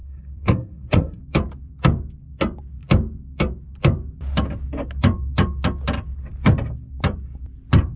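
Hammer blows on metal under the front of a car, a steady run of sharp strikes about two a second.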